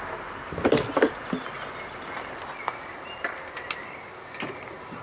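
Two sharp knocks about half a second in, then lighter knocks and rustling near the end, as someone steps up into a camper van through its door. Faint bird chirps in the background.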